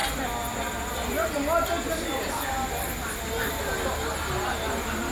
Shihfen Train Station, New Taipei City - On the platform
New Taipei City, Taiwan